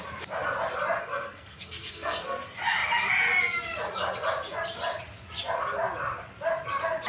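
Rooster crowing amid other chicken calls: a long crow about two and a half seconds in and another near the end, with shorter calls between.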